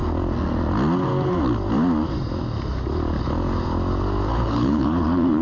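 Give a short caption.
Kawasaki KX450 motocross bike's four-stroke single-cylinder engine being ridden hard, its pitch climbing and dropping again and again as the throttle is opened and closed through the laps.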